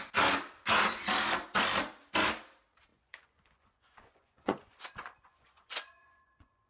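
Rhythmic back-and-forth strokes of a hand tool working a wooden board, about three strokes a second, stopping about two and a half seconds in. After that come a few light knocks and a tap that rings briefly.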